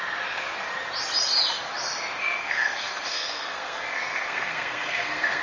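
Several birds chirping and calling in short, varied notes over a steady background hiss, busiest about one to one and a half seconds in.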